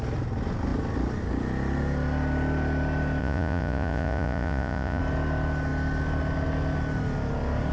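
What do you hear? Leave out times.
ATV engine running under throttle at a steady pitch, with a thin high whine on top. The throttle is eased off and reopened several times, the engine note dipping and coming back each time.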